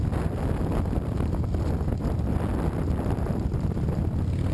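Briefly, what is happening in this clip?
Wind buffeting a motorcycle-mounted microphone at road speed, over the steady low drone of the motorcycle's engine while cruising.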